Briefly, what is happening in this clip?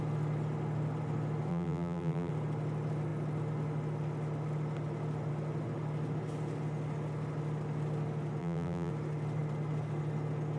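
Steady road and engine noise of a car cruising through a highway tunnel, heard from inside the cabin.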